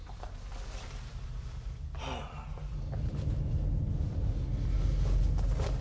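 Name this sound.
rumble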